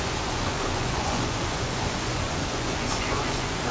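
Steady hiss of background noise, with a faint voice murmuring now and then.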